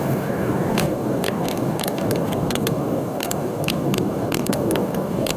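Footsteps on dry, scrubby ground: faint, irregular crunches and clicks, over a steady low rush of wind and handling noise on the phone's microphone.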